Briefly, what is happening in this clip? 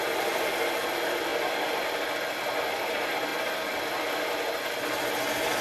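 Grizzly mini lathe running steadily.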